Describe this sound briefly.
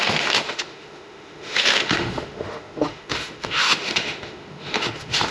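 Paper notebooks being handled on a wooden tabletop: several short bursts of paper rustling.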